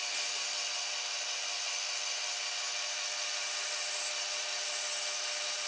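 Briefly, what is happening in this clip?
Vertical milling machine running.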